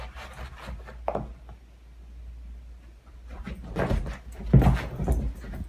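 Two small dogs playing: irregular scuffling and rustling of paws and bodies on carpet and against a large plush toy, with a short sharp knock about a second in and a louder flurry of scuffles and a thump a little before the end.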